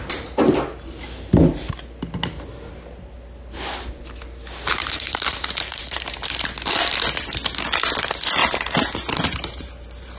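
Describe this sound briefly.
A few separate sharp knocks and clicks from card handling.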